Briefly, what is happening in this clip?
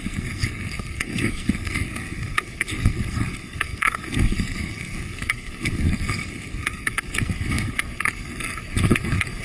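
Skis sliding and scraping over packed snow on a downhill run.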